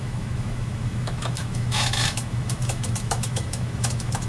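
Typing on a laptop keyboard: irregular keystroke clicks, with a short scratchy burst about two seconds in, over a steady low hum.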